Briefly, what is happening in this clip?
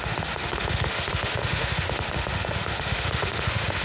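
Fireworks fountains spraying sparks with a dense, rapid crackle.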